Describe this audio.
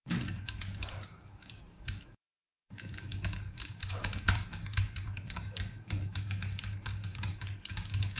dh keyboard collection
I spammed buttons on my keyboard in front of my microphone, I don't type that fast 😛
typing, laptop, keys, type, keyboard